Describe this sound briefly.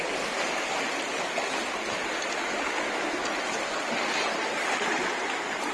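Calm sea washing gently over a flat rocky shore, a soft steady wash.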